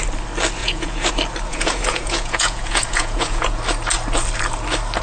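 Crisp iceberg lettuce leaves being bitten and chewed close to the microphone: a steady run of irregular crunches.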